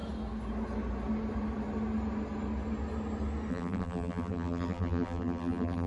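Metra bilevel gallery passenger cars rolling slowly past at platform level: a steady low rumble of wheels on rail under a continuous hum, with a faint high whine slowly rising in pitch from about halfway through.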